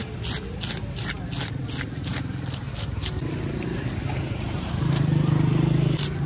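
Knife scraping and cutting a large fish on the stall counter, in short repeated strokes about three a second. An engine hums in the background and grows louder about five seconds in.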